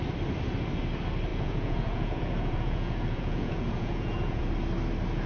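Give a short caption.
Steady low rumble of city street traffic with a faint hum, heard from inside a Hong Kong double-decker tram standing still.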